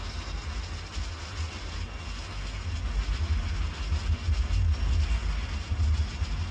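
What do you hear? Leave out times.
Jet fighter in flight.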